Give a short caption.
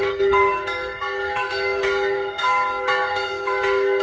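Three church bells swung together in full peal: a 290 kg bell in c'' and a 130 kg bell in f'', both from the Felczyński foundry.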